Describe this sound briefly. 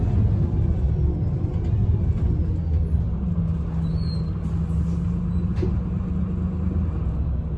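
Agora Line city bus with a Voith automatic gearbox, heard from inside the passenger cabin as it drives.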